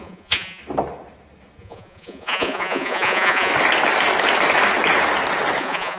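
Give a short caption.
Snooker balls: a cue strike.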